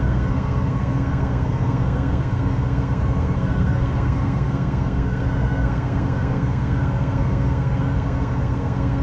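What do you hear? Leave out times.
Great Western Railway Class 166 diesel multiple unit heard from inside the carriage: its underfloor diesel engines running with a steady low hum and even tones, holding a constant pitch.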